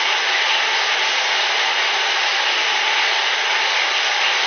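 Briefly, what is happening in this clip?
A steady, even hiss, like air rushing from a fan, unchanged throughout.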